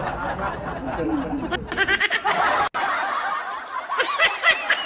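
People snickering and chuckling in short, broken bursts of laughter.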